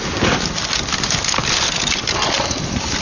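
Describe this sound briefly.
A small campfire of dry grass, feather sticks and twigs being lit and tended.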